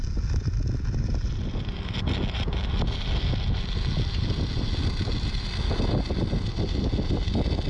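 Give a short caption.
Electric arc welding on steel, crackling and hissing, with wind buffeting the microphone.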